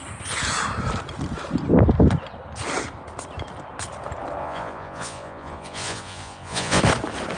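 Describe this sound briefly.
Footsteps crossing gravel and a concrete slab with scattered knocks and handling noise.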